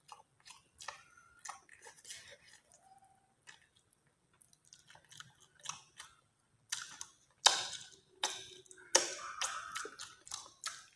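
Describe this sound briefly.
Close-up mouth sounds of eating steamed eel by hand: wet lip smacks, sucking and chewing as the flesh is stripped from the backbone, in quick irregular clicks.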